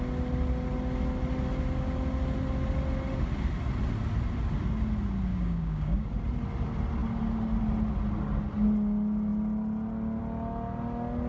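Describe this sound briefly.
Car engine at a track day, pulling hard in one long gear, its note climbing slowly as the speed builds.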